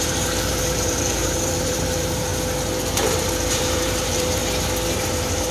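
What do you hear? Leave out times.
Marinated chicken pieces going by hand into a pot of frying onions.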